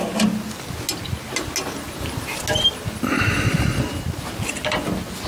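Light metal clicks and rattles of a bungee cord's hooks being fitted around a tractor's auxiliary hydraulic lever and its frame, a handful of separate sharp ticks with a brief rustle about midway.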